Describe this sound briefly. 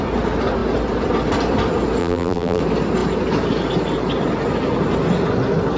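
Small open-air ride train running along its track, a steady rumble with the clatter of wheels on rails, heard from a seat on board.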